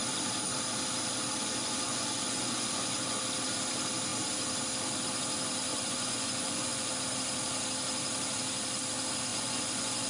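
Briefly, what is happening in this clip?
Chinese mini lathe running under power while its motor-driven compound slide feeds the cutting tool along a taper on a steel workpiece. It makes a steady machine hum with a thin, constant high whine on top.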